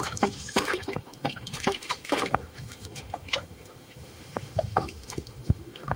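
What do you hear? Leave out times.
Water splashing and dripping as a fishing net is handled and lifted in shallow water. The sound comes as scattered small splashes.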